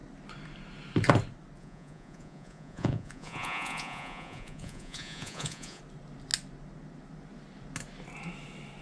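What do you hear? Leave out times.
Scattered clicks and knocks of tools and the battery pack being handled on a workbench, two of them much louder, with a short rasping scrape a little later, over a low steady hum.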